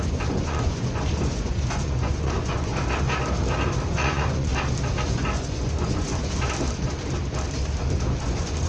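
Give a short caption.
Passenger train running at speed, heard from inside the carriage: a steady low rumble of wheels on the track with continual rattling and clicking.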